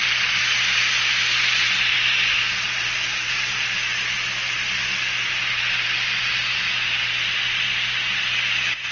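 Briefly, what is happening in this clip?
Coated cutlets frying in oil in a ridged grill pan.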